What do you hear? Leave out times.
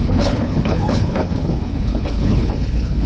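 Caterpillar D11 bulldozer running under load, a steady low diesel drone with the steel tracks clanking and clattering.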